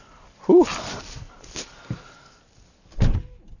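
Rustling and a click as someone climbs into a Tesla Model 3, then the car door shutting with a deep thunk near the end.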